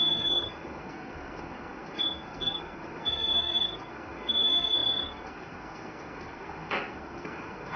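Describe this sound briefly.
Buzzer of a homemade laser tripwire alarm sounding one high steady tone in uneven beeps, short and long, each time the laser beam to its light sensor is blocked.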